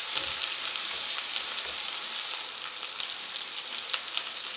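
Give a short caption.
Chicken breasts and minced garlic sizzling steadily in hot fat in a cast-iron skillet.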